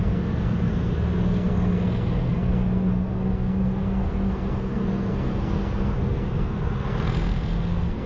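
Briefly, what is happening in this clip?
City street traffic heard from a moving bicycle, with wind rumbling on the microphone.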